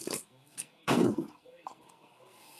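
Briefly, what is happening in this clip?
A cardboard shipping case being opened and unpacked: packing tape torn, flaps pulled back, and sealed hobby boxes slid out and stacked.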